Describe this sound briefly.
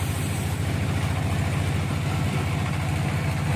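Band sawmill running steadily as its blade rips a slab along a crooked teak log: a loud, even machine drone with a strong low hum.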